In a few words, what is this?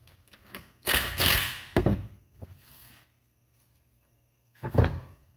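cordless drill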